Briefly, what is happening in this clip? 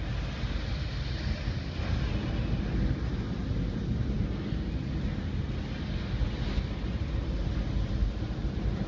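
Saturn V launch roar played loud through a theater's sound system at liftoff: a dense, steady low rumble.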